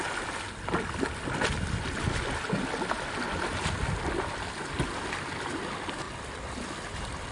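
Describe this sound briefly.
Wind and moving water on open flatwater, with scattered small splashes from a kayak paddling and turning.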